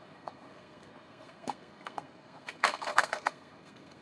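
Scattered clicks and taps of a plastic toy case being handled and pried at, with a quick run of clicks about three seconds in and a sharp click near the end.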